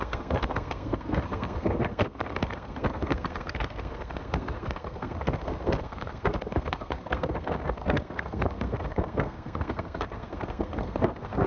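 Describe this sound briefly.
Wind buffeting the microphone from a moving car, a loud, gusty rumble with road noise underneath.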